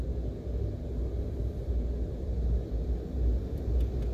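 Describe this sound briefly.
Low, steady rumble of a car idling, heard from inside the cabin.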